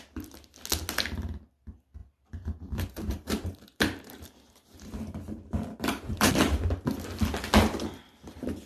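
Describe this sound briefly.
Cardboard shipping box being cut and torn open: packing tape tearing, with cardboard flaps and plastic packing crinkling and knocking.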